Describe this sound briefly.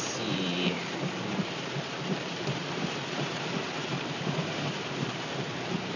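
Heavy rain drumming fast and steadily on a car's roof and windshield, heard from inside the car.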